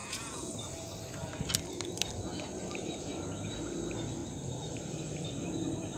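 Crickets chirring steadily in a high, even drone, with two sharp clicks close together about one and a half seconds in.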